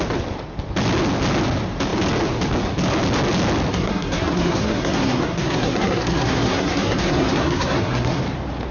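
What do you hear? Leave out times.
Fireworks display: a rapid barrage of aerial shells bursting, loud bangs coming in quick succession over a continuous rumble and crackle.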